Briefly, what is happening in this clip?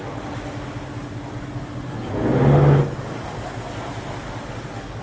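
Sunseeker 88 motor yacht's engines running at slow manoeuvring speed with a steady low hum.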